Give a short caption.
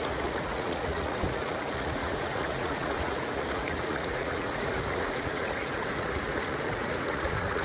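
Shallow mountain stream rushing and gurgling over stones.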